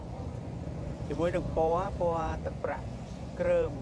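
A person speaking in short phrases over a steady low background rumble.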